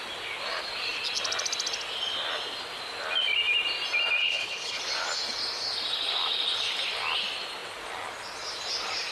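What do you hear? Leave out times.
Wild birds chirping and calling around a marsh over a steady outdoor hiss.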